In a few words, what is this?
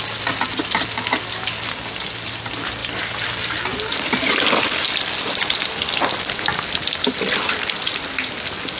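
frying food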